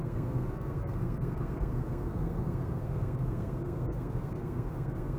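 Steady low rumble of a car driving at road speed, with tyre and engine noise heard from inside the cabin.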